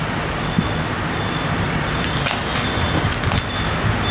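Pink glitter slime with small beads being stretched and squished by hand, giving a few sharp, clicky pops over a steady hiss, most of them about halfway through and again a second later.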